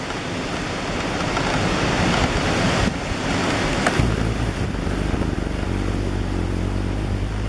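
Rough typhoon-driven surf churning and washing over a concrete seawall, with strong wind. About halfway through a deep low rumble comes in under the surf.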